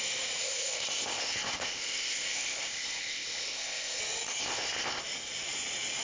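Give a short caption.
Clockwork mainspring motor of a PLATZ wind-up Blue Impulse T-4 acrobatic toy plane, whirring as its gears unwind.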